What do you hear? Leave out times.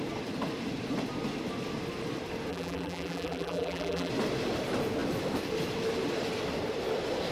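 State Railway of Thailand passenger train running on the track, heard from a carriage window: the steady rumble and rattle of the moving train, with wheel clicks over the rails.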